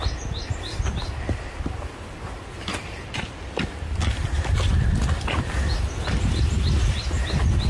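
Footsteps on a hiking trail: irregular clicks and knocks, with a low rumble that gets louder about halfway through. A bird calls quick runs of short, high, falling notes near the start and again in the last couple of seconds.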